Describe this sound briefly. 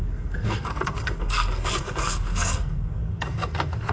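A quarter-inch-drive ratchet with a 10 mm socket clicking as bolts are undone on a car's radiator fan assembly, with light metallic clinks. A few single clicks come early.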